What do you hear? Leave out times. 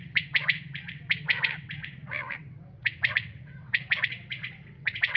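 Quail calling over and over.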